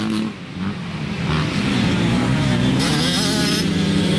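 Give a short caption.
Motocross dirt bike engines revving hard, their pitch climbing and dropping again and again as the riders accelerate, shift and back off over the jump.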